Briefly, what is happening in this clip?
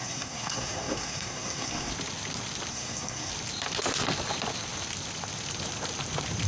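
Night ambience with a steady high-pitched insect chirring, and scattered sharp clicks and rustles of cloth and objects as a man handles and rummages in a cloth shoulder bag.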